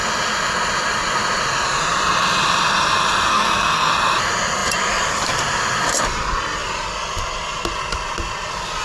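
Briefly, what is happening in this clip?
Light clinks and scrapes of a metal scoop and a stainless steel coffee canister being handled, over a steady background hiss.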